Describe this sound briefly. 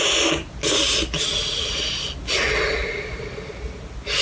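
A man breathing in and out through his mouth with his nose pinched shut and his tongue tip held up against the roof of the mouth, so the air hisses past both sides of the tongue, the airflow of an English L. First three quick sharp breaths.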